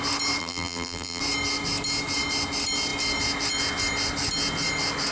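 Level crossing warning bell ringing in a steady repeated ding, about two and a half strikes a second, signalling that the barriers are down for an approaching train, over a low rough rumble.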